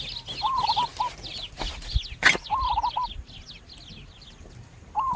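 Birds calling: a dense twittering of high chirps, with short groups of repeated hooked call notes, fading away in the second half. A single sharp knock comes about two and a half seconds in.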